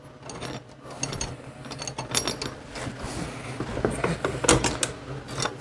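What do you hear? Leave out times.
Metal clicking and scraping as the threaded bearing-installer tool is unscrewed by hand and pulled out of a Harley-Davidson wheel hub.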